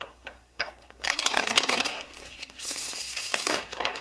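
A tarot deck being shuffled by hand: a few light card taps, then two fast fluttering runs of the cards about a second each, one beginning just after the first second and one near the end.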